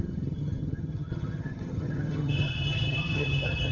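Motorcycle and scooter engines running close by in stopped, jammed street traffic, a steady low throb. About halfway through, a shrill high-pitched vehicle horn joins and keeps sounding.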